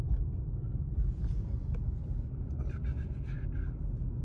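Steady low road rumble of a car driving slowly, tyre and engine noise heard from inside the cabin.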